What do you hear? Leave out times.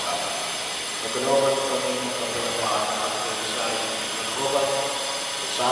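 Voices singing a hymn in long, held phrases with short breaks between them, over a steady background hiss.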